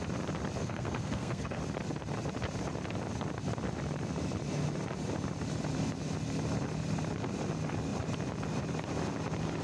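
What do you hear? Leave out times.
Motorcycle on the move: steady wind rushing over the microphone, with the engine's even hum underneath.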